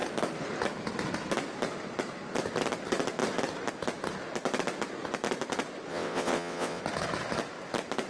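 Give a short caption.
Fireworks display at full tilt: many aerial shells bursting with crackling glitter stars, giving a dense, unbroken stream of sharp pops and crackles.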